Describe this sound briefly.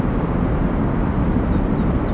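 Steady low rushing outdoor noise.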